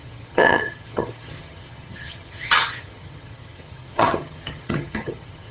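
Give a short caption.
Handling a sheet of rolled-out dough on a floured worktop: a few sharp knocks and thumps.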